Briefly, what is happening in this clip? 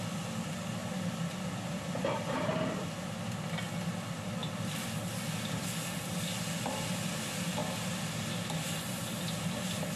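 Food sizzling in a wok over a gas burner, under a steady low hum.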